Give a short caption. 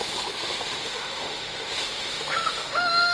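Dry rice stalks rustling and snapping as they are cut by hand with a sickle, with a few short sharp cuts.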